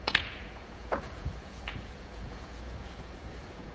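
A snooker cue tip strikes the cue ball with a sharp click, followed by sharper clacks of snooker balls colliding about a second and about a second and a half later.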